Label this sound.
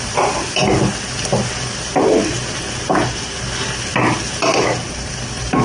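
spatula stirring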